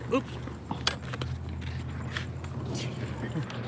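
A few light clicks and knocks from a part being worked and snapped into place by hand, over a low steady hum.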